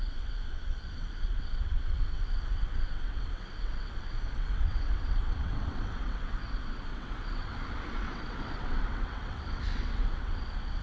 新屋天后宮, Taoyuan City - in the square of the temple
Late at night in the square of the temple, traffic sound, Insects, Frogs, Binaural recordings, Sony PCM D100+ Soundman OKM II